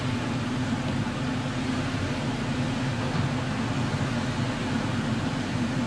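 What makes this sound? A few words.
machine noise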